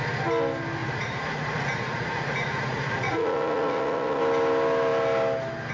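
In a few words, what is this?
train horn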